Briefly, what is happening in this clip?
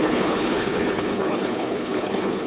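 Metal lathe running steadily, its chuck spinning a 1-inch steel axle being turned down to 5/8 inch. The steady machine noise carries a low hum.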